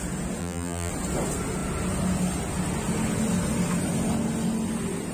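Street traffic noise: a loud, steady rumble of passing vehicles.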